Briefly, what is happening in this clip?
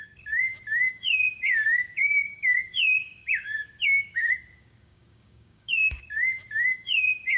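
Rufous-bellied thrush singing.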